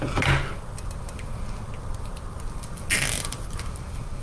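Craft-table handling sounds: a sharp knock about half a second in as a pair of cutters is picked up off the table, then a short scratchy rustle of the plastic deco mesh a little past three seconds, with faint light clicks between.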